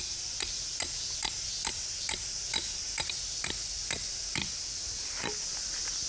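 Tent pegs being hammered into the ground while a tarp is pitched: about a dozen sharp strikes, roughly two a second, then one more after a short pause.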